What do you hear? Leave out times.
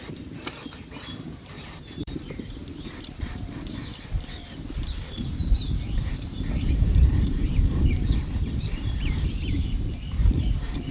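Ridge gourd being peeled and sliced into strips on a boti, the fixed upright blade of a Bengali kitchen: a run of short, crisp cutting clicks and scrapes.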